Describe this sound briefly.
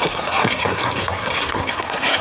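Meltwater trickling and pouring from the hose of a small electric bottle-top water pump draining a cooler, with scattered light clicks and knocks.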